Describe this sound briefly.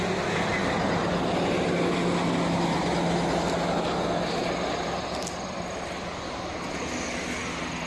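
A vehicle passing by.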